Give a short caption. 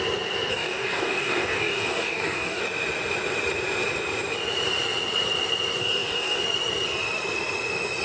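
R160B subway train pulling into a station: wheels rumbling on the rails, with high steady whines that jump up and down in pitch several times as the cars roll past and slow.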